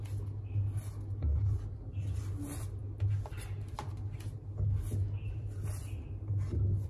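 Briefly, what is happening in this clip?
Silicone spatula stirring and scraping a thick, sticky sauce simmering in a nonstick pan, with a few dull knocks.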